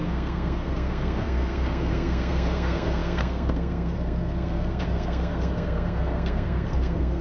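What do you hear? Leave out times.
Small passenger ferry's engine idling steadily at the pier, a constant low hum.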